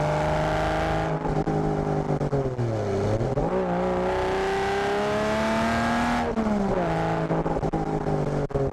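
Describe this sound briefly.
Porsche Boxster engine with a tuned exhaust pulling hard under acceleration, its pitch climbing steadily in each gear.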